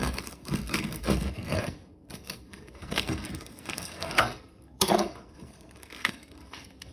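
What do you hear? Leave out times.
Serrated bread knife sawing through the crisp crust and crumb of a sourdough boule in quick back-and-forth strokes, with the crust crunching.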